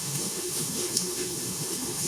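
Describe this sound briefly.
Mustard and fenugreek seeds sizzling in hot oil for tempering: a steady hiss with scattered small pops as the seeds splutter.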